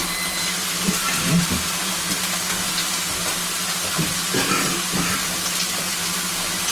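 Steady sizzling hiss of food frying, over a low steady hum, with a few faint clicks.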